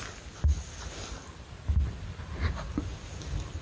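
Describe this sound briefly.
Handling noise from a phone held to a spotting optic: a few dull low thumps.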